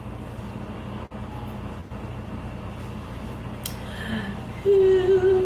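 Steady low room hum, then near the end a woman's voice holds a short hummed 'mmm' on one steady pitch for about a second.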